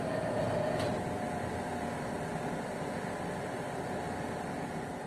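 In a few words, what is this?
machinery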